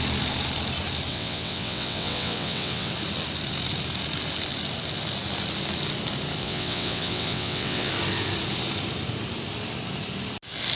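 Honda GX four-stroke backpack brush cutter running steadily at high speed, its nylon trimmer line whirring through grass, with road traffic behind it. The sound drops out for an instant near the end.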